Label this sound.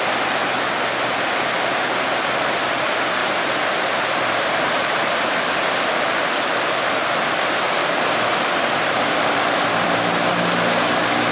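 river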